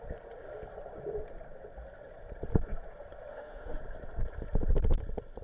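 Muffled underwater noise heard through a camera held below the surface of a pool: a steady hiss of churning water, broken by sharp low thumps and knocks, once about two and a half seconds in and in a dense run from about three and a half to four and a half seconds in.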